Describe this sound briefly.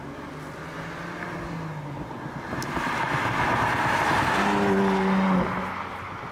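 BMW M2 Competition's twin-turbo inline-six accelerating hard as the car drives by. Its pitch climbs and drops back several times as it pulls through the gears.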